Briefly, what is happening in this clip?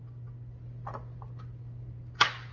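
Sharp knocks and clatter from cookware and utensils being handled in a kitchen.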